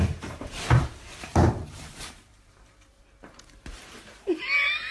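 Four dull knocks and thuds in a small room, spread over about two seconds. A short, high, wavering voice-like sound follows near the end.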